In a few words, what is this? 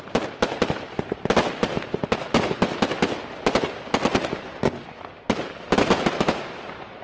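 fireworks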